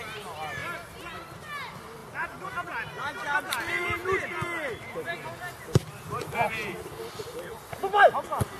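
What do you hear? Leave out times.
Distant shouts and calls of players and spectators across an open football pitch.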